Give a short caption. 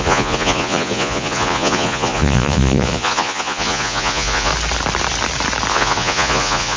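Steady rain, a dense crackle of drops pattering on an umbrella held overhead.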